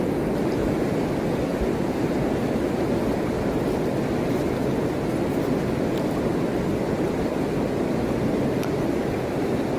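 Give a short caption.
Shallow river rushing steadily over stones, with a few faint clicks.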